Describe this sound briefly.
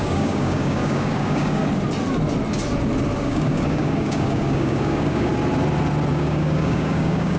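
Mitsubishi Fuso Aero Midi MK bus with its 6M61 inline-six diesel and five-speed manual gearbox, heard from inside the cabin. The bus pulls away and accelerates. The engine note climbs in each gear and drops back at each upshift, several times over.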